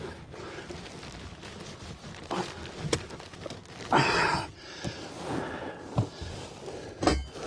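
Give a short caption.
Rustling, scraping and scattered knocks from a person crawling and working in a cramped attic among foil-wrapped ducts and metal conduit.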